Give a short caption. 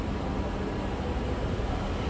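Shinkansen platform: a steady low rumble of trains with a faint constant hum.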